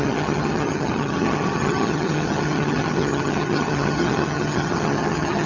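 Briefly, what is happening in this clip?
Tractor-driven wheat thresher running steadily, the tractor engine working under load and the threshing drum and fan churning as sheaves of wheat are fed in.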